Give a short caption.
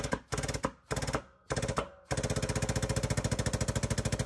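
A hydraulic shop press's pump chattering rapidly as the press forces a cam gear onto a Cummins 6.7L camshaft. It runs in a string of short bursts with brief breaks.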